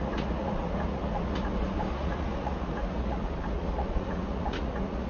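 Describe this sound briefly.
Steady engine drone and road noise inside a vehicle travelling at highway speed, with a low hum and a few light clicks.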